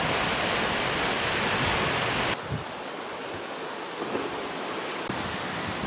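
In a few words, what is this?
surf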